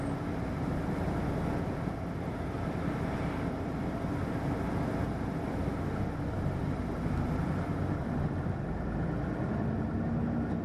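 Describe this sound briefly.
Hino LKG-KV234N3 diesel city bus running: a steady engine drone with road noise.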